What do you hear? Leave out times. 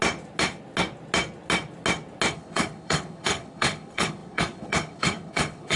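Hand hammer striking a red-hot mild steel bar on an anvil.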